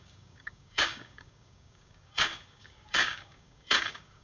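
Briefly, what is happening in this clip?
Polar Star HPA-powered airsoft DMR firing single shots.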